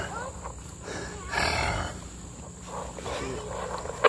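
German Shepherd puppy growling in rough play while mouthing a person's hand, loudest for about a second a little after the start.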